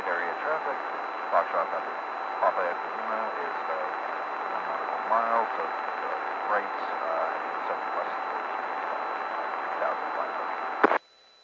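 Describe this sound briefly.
Aircraft VHF com radio transmissions heard through the intercom: two long stretches of thin, narrow-band radio voice, each switching on and cutting off abruptly, with a short blip between them and near silence in the gaps.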